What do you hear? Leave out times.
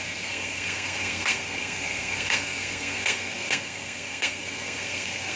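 Oxy-fuel gas cutting torch cutting steel plate: a steady hiss from the cutting-oxygen jet.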